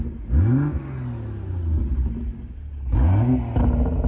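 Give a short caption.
BMW M140i's 3.0-litre turbocharged straight-six idling steadily through an M Performance exhaust.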